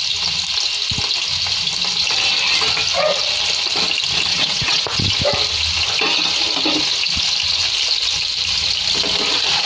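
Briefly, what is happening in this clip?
Paneer cubes sizzling steadily as they shallow-fry in hot oil in an aluminium kadai, with a metal spatula knocking and scraping against the pan now and then in the later part.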